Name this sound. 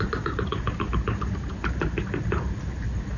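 fingertip tapping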